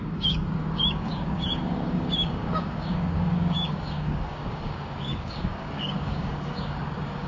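A lone duckling peeping: short, high calls, rapid at first, then spaced further apart, over a low steady hum. These are the distress calls of a duckling separated from its mother.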